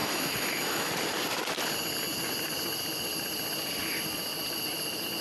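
Steady high-pitched forest insect chorus of several even, unbroken tones, with a brief faint scuffle of clicks a little under one and a half seconds in.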